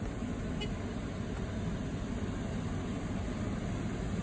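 Hot air balloon's propane burner firing continuously into the envelope during inflation: a loud, steady burner noise without a break.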